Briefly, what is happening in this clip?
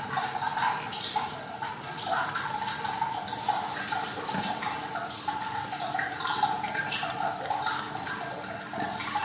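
Newborn Ragdoll kittens suckling at their mother, a continuous wet clicking and smacking.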